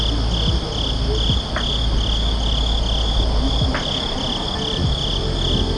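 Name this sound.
cricket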